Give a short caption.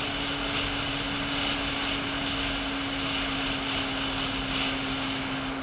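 Sport motorcycle engine running as the bike is ridden, heard over wind noise.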